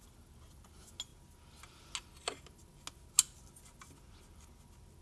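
A handful of light metallic clicks and taps, the sharpest about three seconds in, as a round-shank screwdriver works a rubber boot over the aluminium intercooler's flange. A low steady hum runs underneath.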